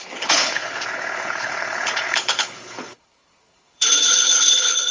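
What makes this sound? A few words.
telephone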